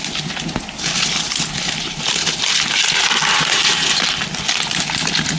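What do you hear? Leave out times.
Dry spruce twigs and birch bark crackling and crinkling as they are handled and packed into a split-stick torch.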